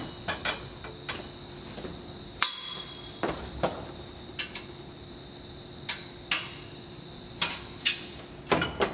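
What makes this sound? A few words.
chin-up bar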